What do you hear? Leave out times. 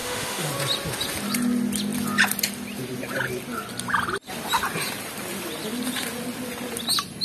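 Domestic ducklings peeping, a scatter of short high cheeps while they are being gathered up.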